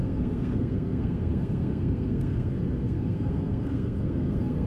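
Steady roar of a jet airliner's engines and rushing air, heard from inside the passenger cabin on final approach with the flaps lowered, with a faint steady whine above it.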